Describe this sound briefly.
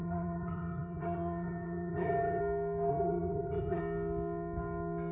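Several church bells ringing together in a continuous peal.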